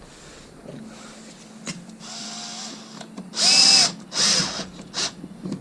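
Bosch cordless screwdriver driving a screw through a bracket into a wooden panel, its motor whining in four short bursts, the loudest about three and a half seconds in.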